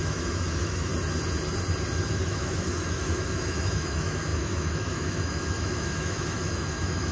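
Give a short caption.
Blackburn Buccaneer's twin Rolls-Royce Spey jet engines running steadily at low power: a constant rumble with a steady high whine over it.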